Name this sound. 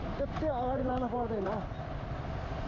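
motorcycle engine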